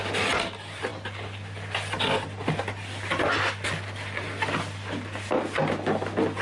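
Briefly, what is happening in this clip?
A cardboard box being handled and opened: scattered knocks, scrapes and rubbing of the cardboard flaps and foam packing, over a steady low hum.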